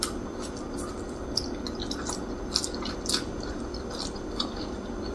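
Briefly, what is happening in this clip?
A person chewing food, faint, with scattered soft mouth clicks and small crunches.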